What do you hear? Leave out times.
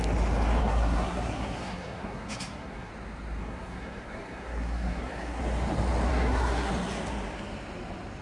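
Street traffic.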